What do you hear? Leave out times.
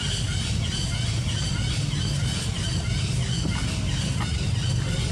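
Outdoor woodland ambience: many small bird chirps over a steady low rumble.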